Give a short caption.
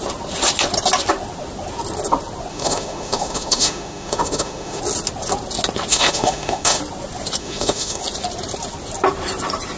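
Knife blade slicing through leather on a wooden cutting board: faint, irregular scratchy cutting strokes, a few of them louder.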